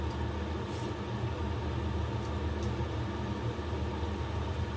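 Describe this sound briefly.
Steady low hum of a kitchen stove setup with a faint hiss from the stir-fry in the wok.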